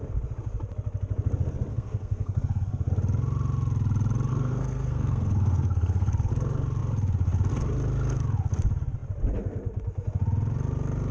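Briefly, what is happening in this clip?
Motorcycle engine labouring in low gear up a steep, rocky dirt climb, its note rising and falling again and again as the throttle is worked. Stones crunch and rattle under the tyres.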